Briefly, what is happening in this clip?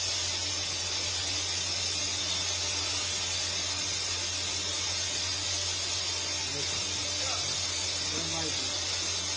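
Steady outdoor night ambience: a constant low hum under a high hiss.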